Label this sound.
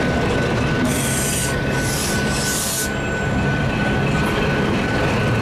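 train horn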